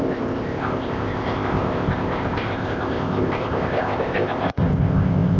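Steady noise of a moving harbour ferry, its engine running with wind on the microphone. A cut about five seconds in brings a deeper, heavier rumble.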